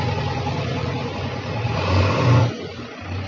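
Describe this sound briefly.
JCB 3DX backhoe loader's diesel engine working as the machine drives and levels soil with its front loader bucket.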